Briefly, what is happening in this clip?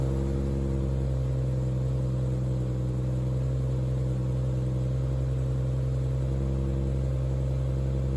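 Exhaust of a freshly rebuilt 1967 Triumph Vitesse 2-litre straight-six on a cold start, through a stainless steel exhaust.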